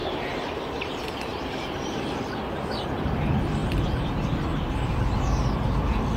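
Quail chick peeping: short, high peeps scattered about every second or so. A low rumble grows underneath from about halfway through.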